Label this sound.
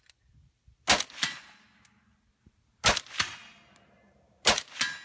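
rifle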